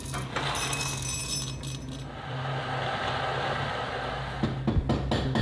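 Coffee beans clinking and rattling, then a Niche electric coffee grinder running with a steady grinding whir for about two seconds, followed by a quick run of sharp taps near the end.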